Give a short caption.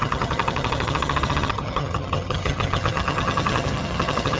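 Small boat engine running steadily with a fast, even knocking beat.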